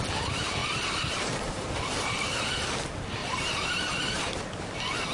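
Spinning reel being cranked to retrieve a lure: a whirring in four spells broken by brief pauses about every one and a half seconds.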